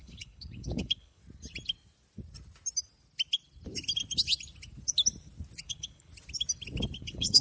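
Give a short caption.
European goldfinch chattering in its 'bitbita' calls: fast runs of short, high chirps in bursts with brief pauses, over a low, uneven rumbling noise.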